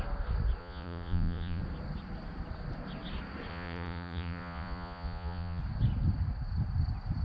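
Wind gusting across the microphone as an uneven low rumble that peaks near the end, with many short, high chirps of small birds over it.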